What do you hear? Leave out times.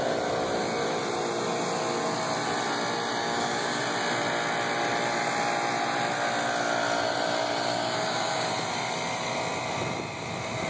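Small petrol engines of greens-maintenance machines, a Toro ProCore aerator and a walk-behind Jacobsen greens mower fitted with a Core Hog core collector, running steadily.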